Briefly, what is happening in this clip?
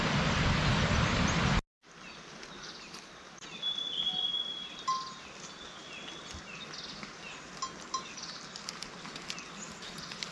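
Outdoor mountainside ambience: a steady rushing noise with a few faint high chirps.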